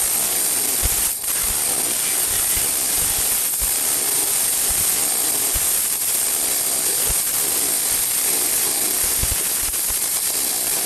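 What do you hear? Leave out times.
MIG welding arc on aluminium, from a Tenya Smartmig 265 inverter welder with argon shielding gas.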